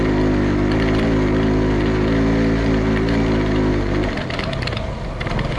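Motorcycle engine running at a steady pace while riding, with a brief dip in the engine note right at the start. About four seconds in the engine note falls away, leaving a steady rushing noise.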